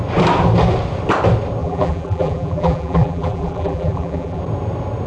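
Wheeled canvas laundry cart rolling and rattling across a hard floor, with irregular clunks, over the steady hum of laundry-room machinery.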